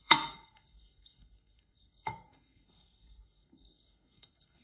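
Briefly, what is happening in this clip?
Cutlery clinking against a plate while eating, about eight sharp separate clinks with quiet stretches between them.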